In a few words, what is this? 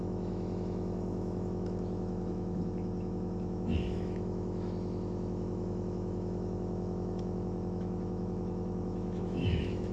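hum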